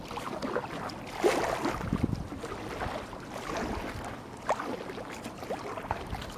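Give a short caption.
Kayak paddle strokes in the water beside a plastic sit-on-top fishing kayak (Hunter Fishing Up): irregular splashing, dripping and swishing that swells with each stroke.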